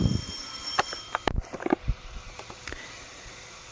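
Handling noise on an interview recording: a low rumble at the start, then a few scattered soft knocks and clicks over the next couple of seconds, with a faint steady high whine in the first second and a half.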